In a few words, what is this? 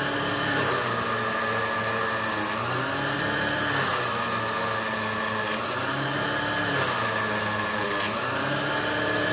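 table saw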